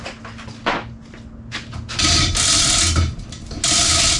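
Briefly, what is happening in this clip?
Manual chain hoist being worked under the load of a roughly 1,600-pound sailboat: a run of light ratchet clicks and chain rattles.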